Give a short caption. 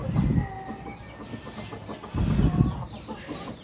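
Chickens clucking and giving short calls on and off.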